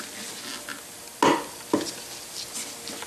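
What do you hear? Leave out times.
IRWIN Quick-Grip bar clamps being set and tightened on an air pump's clutch pulley: scattered sharp clicks and knocks of plastic and metal.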